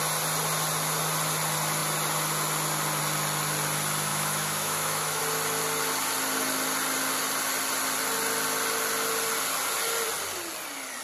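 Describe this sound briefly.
Corded jigsaw with its orbital action at maximum, running steadily as it cuts a curve through a wooden board.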